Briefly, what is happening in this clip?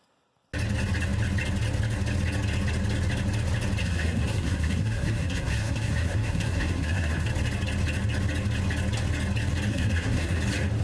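A 1978 Chevy C10 pickup running steadily, heard from underneath at the driveshaft and GM 12-bolt rear axle.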